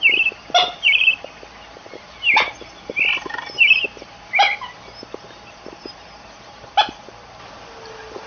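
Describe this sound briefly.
Common gallinule calling.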